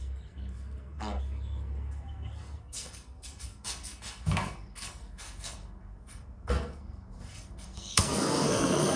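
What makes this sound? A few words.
blowtorch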